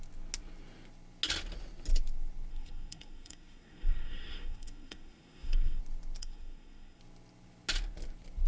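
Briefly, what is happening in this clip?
Small plastic Lego pieces, including 1x1 round plates, clicking and clattering as they are handled and snapped together by hand: irregular sharp clicks with occasional soft knocks, over a faint steady electrical hum.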